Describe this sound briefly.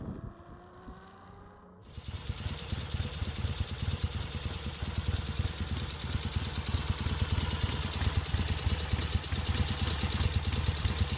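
A motorcycle engine running, its pitch falling as the bike goes past.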